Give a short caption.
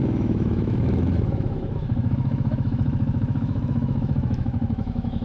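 Motorcycle engine running while the bike is ridden.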